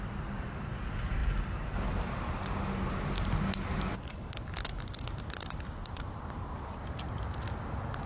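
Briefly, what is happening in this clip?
Small Lego plates clicking and snapping against each other as they are fitted together by hand.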